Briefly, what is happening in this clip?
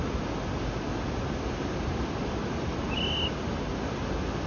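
Water rushing steadily over a dam spillway, a constant even rush of churning water.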